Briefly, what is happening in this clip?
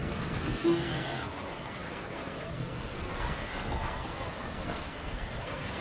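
Several electric 1/8-scale RC truggies racing on a dirt track: their electric motors whine, rising and falling in pitch with throttle, over a steady hiss of track noise.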